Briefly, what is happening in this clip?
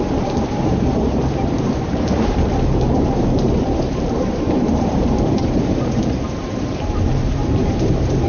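Thunderstorm: steady rain with rolling thunder.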